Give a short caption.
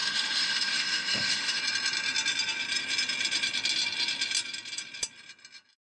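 Handmade lampwork glass spinning top wobbling on a hard plate, its glass body rubbing and rattling against the surface.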